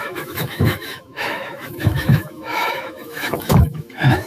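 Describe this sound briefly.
A man panting hard during a set of box jumps, with his feet thudding as he lands on a stair step.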